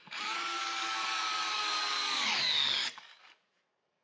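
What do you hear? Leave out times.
DeWalt 8-volt gyroscopic cordless screwdriver driving a screw into softwood.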